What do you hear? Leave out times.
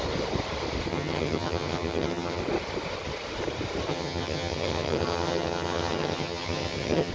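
Small waves breaking and washing up a sandy beach, with wind buffeting the microphone in an uneven low rumble.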